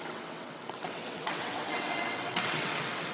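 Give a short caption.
Futsal game in a large echoing sports hall: players' shouts and calls.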